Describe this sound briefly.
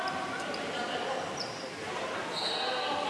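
Dodgeball game in a large, echoing indoor sports hall.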